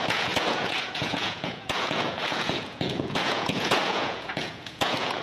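Aerial fireworks bursting in the night sky: three sharp bangs, each followed by a dense crackling of the burst's sparks.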